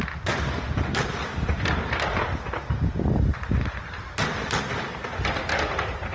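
Fireworks going off: a rapid, irregular string of sharp bangs and crackles as shells and effects burst, over a low booming rumble.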